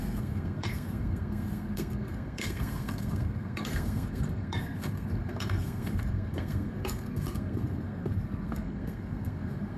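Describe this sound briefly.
A wooden spatula stirring chunks of raw potato, carrot and onion in an enamel pot.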